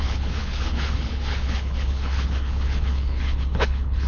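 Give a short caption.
A thick black felt sheet rustling and scraping as it is rolled up by hand on a vinyl cargo floor.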